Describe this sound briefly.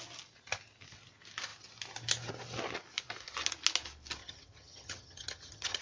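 Clear plastic sleeve crinkling and rustling in irregular crackles as a paper card is slid into it and handled.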